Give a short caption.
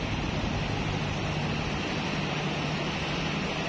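Diesel locomotive engines running steadily beside the track: a constant mechanical drone with a low hum over a rushing noise.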